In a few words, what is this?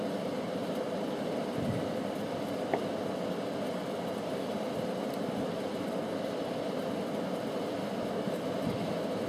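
fireworks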